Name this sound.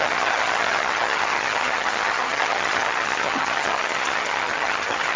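audience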